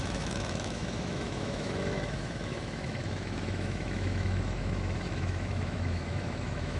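Hino diesel truck approaching along the road, its engine running steadily and the low rumble growing louder over the second half.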